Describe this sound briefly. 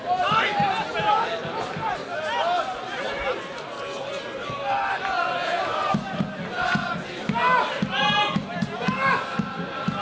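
Football crowd chanting and shouting, with many voices overlapping.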